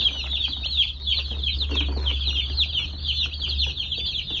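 A brooder full of day-old broiler chicks peeping constantly: a dense chorus of high, overlapping chirps from many chicks at once.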